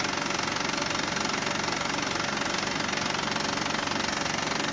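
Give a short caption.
Ingersoll-Rand ECM-360 crawler rock drill hammering a hole into a boulder: a loud, steady, rapid percussion.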